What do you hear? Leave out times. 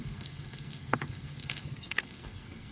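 A wet fishing net and the weed caught in it being handled and picked through by hand: irregular soft crackles and rustles, with a few sharper clicks.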